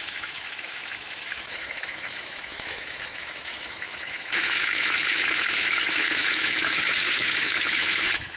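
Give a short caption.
Water boiling and steaming in a cooking pot over a wood fire.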